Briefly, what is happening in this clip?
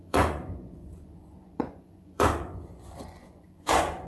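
Hatchet splitting a wooden board into kindling.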